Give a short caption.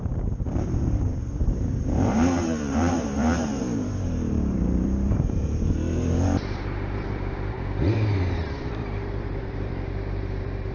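Motorcycle engines heard from the riders' own cameras. The first engine rises and falls in pitch several times under the throttle.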